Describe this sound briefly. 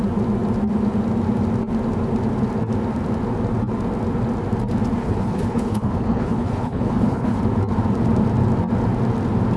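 Cabin noise of a VW Passat B7 driving steadily at speed: constant low rumble of engine and tyres on the road heard from inside the car.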